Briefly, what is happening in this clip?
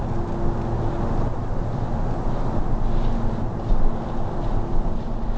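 Handling noise from a bow-mounted camera shaking in a trembling hunter's hands: rubbing and small knocks loud on its microphone, over a steady low hum.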